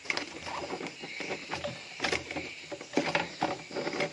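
Irregular plastic clicks, knocks and rustling as a hand works the mesh strainer basket in the filler opening of a battery-powered knapsack sprayer's plastic tank.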